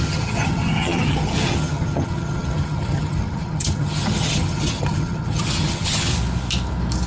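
Chewing and crunching of food close to the microphone: a few short crunches in the second half, over a steady low background hum.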